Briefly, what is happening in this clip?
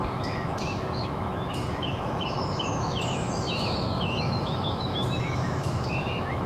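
Small garden birds chirping, many short calls in quick succession, over a faint steady background noise.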